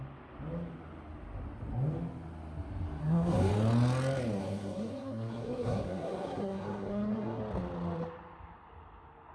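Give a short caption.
Audi S5's 3.0 TFSI V6 running through a home-made custom exhaust with an X-pipe, accelerating hard past and away.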